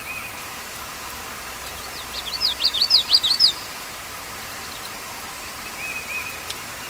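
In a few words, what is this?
warbler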